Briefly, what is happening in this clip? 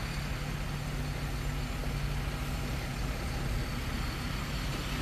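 Diesel engine of a six-wheel army cargo truck running at low speed as it creeps onto a trailer deck.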